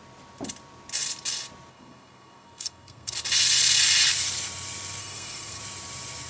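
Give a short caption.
Fermentation gas hissing and sputtering out through an airlock clogged with imperial stout krausen, the foam forced up and out of its top by a vigorous primary fermentation. Irregular hissing spurts.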